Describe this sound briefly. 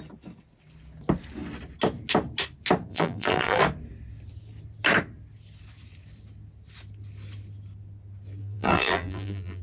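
Parts of an old rusty metal pulley block being taken apart and handled: metal clinks, knocks and scrapes as the axle pin, sheave and hook are worked loose and set down.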